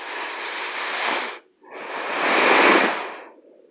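Two long breaths close to the microphone, the second louder, each swelling and then fading.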